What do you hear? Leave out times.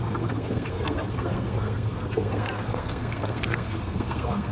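Steady, low rushing outdoor background noise with a few faint ticks.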